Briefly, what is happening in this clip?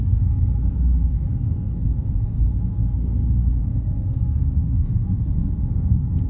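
Steady low rumble of a car on the move, heard from inside the cabin.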